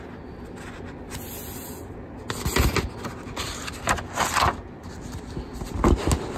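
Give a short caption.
A spiral-bound sketchbook page being turned by hand.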